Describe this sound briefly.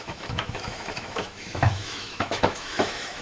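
Irregular small clicks and knocks from hands handling a Norcold RV refrigerator door at its top hinge.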